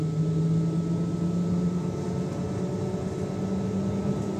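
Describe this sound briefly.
AKSM 321 trolleybus heard from inside the passenger cabin on the move: steady road rumble.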